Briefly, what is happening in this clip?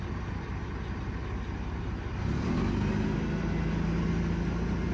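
Diesel engine of a semi tractor idling.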